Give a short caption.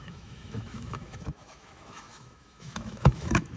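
Handling noise from a new spin-on oil filter and its cardboard box under gloved hands.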